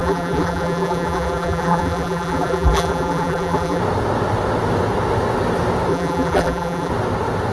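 Strips of steak sizzling steadily in a hot frying pan, with a wooden spatula knocking against the pan twice, the second knock louder.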